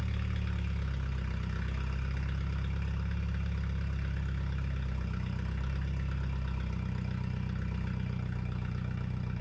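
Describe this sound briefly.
BMW 428i Gran Coupe's N20 2.0-litre turbocharged four-cylinder idling through an exhaust fitted with a DPW exhaust cutout, heard from behind the tailpipes.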